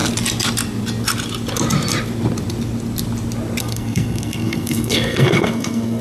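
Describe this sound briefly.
Scattered small metallic clicks and scrapes from pliers and a screwdriver forcing coil springs into the brush holders of a car starter motor's brush plate, under a faint steady low hum.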